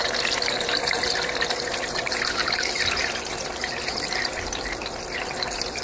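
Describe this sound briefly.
Water being poured gently into a freshwater aquarium, trickling and splashing into the tank water, with a faint steady hum underneath.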